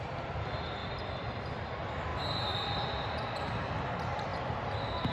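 Steady noise of a basketball game in a gym: crowd and court sounds, with two brief high-pitched tones about half a second long, one around the middle and one near the end.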